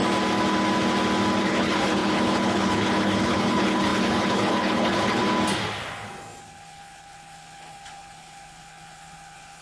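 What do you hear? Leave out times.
Weiler Matador SV lathe switched on with a click and running at 2400 rpm with a steady hum and whine while taking a light 0.1 mm finishing pass on a small shaft.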